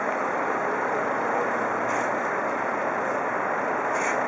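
Steady, even noise of running vehicle engines at the scene, with two brief hisses about one and a half and three and a half seconds in.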